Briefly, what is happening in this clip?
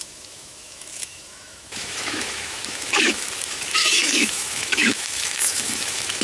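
Onions and curry leaves frying in hot oil in a kadai.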